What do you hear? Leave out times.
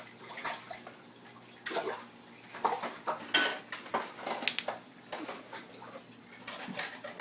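Aquarium water splashing and slapping in quick irregular bursts as a shoal of cariba piranhas strikes at feeding pellets at the surface, with sharp clicks mixed in. A faint steady hum runs underneath.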